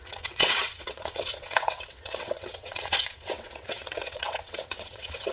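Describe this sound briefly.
Bubble wrap and plastic packaging crinkling and rustling as a package is unwrapped by hand, with irregular crackles and small clicks throughout.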